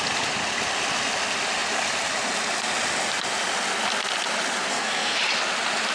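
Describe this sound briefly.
Small forest stream babbling over a low cascade of stones, a steady rush of water.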